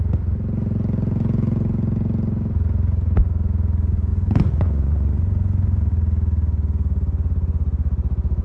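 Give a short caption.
Royal Enfield Classic 500's single-cylinder engine running under way.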